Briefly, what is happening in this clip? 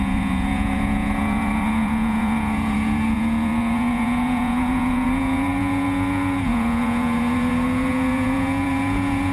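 Onboard sound of a Triumph Daytona 675 sport bike's engine at race pace.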